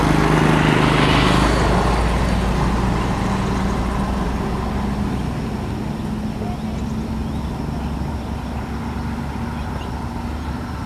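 Diesel locomotive engine running with a steady low drone, growing steadily fainter as the train moves away.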